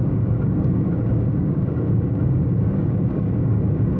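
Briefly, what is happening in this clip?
Steady engine and road noise heard from inside a moving vehicle, even and unbroken throughout.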